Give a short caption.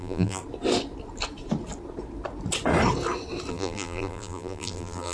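Close, wet chewing and mouth smacks of a person eating chicken biryani by hand, with many short clicks.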